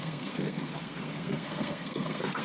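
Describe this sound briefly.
Forks clicking and scraping on plates as fried trout is eaten, scattered light taps over a steady high hiss.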